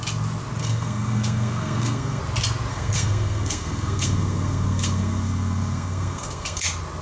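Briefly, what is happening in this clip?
Scissors snipping through tent fabric, a string of sharp irregular snips as a cut is worked along a line, over a low hum that stops shortly before the snipping ends.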